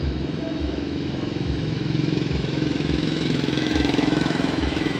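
Diesel engine of a Mercedes-Benz coach idling with a steady low rumble, getting a little louder in the middle.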